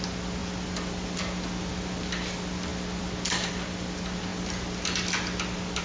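Scattered small clicks and taps of screws and metal parts being handled inside a direct-to-garment printer's frame as the capping station's inner screws are taken out. There is one firmer click about halfway through and a quick run of light clicks near the end, over a steady low hum.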